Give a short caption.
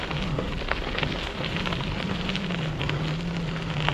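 Bicycle tyres rolling over a dirt and gravel trail: a steady crackle of grit with small rattles and ticks, under a low hum that wavers up and down.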